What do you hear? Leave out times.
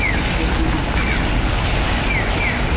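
Rainy city-street ambience: a steady hiss of rain and wet traffic.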